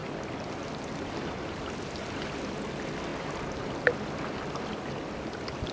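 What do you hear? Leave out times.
Water trickling and lapping gently in a shallow, seaweed-filled rock pool on a rocky seashore: a steady watery hiss with faint scattered clicks, and one sharper click late on.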